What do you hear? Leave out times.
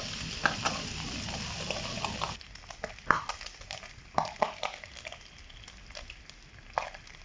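Bacon strips frying in a hot nonstick pan.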